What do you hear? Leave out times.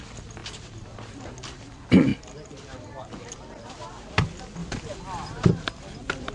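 Voices of people talking in the background, with a few irregular thumps.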